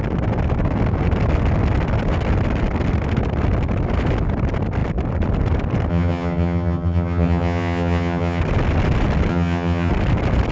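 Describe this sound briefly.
Jet airliner engines roaring loud and steady during a takeoff, the roar heavy on the microphone.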